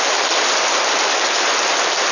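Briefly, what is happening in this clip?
Heavy rain falling in a steady, even hiss of countless drops, with no thunder.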